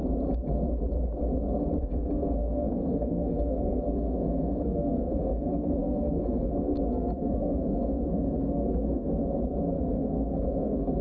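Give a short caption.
Steady low rumble of wind on the microphone and tyres rolling on the trail from a moving bicycle, with a few faint clicks.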